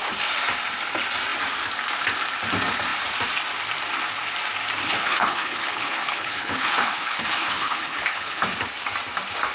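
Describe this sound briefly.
Mutton pieces frying in a pot, a steady sizzle, with scattered scrapes and knocks of a wooden spoon stirring them against the pan.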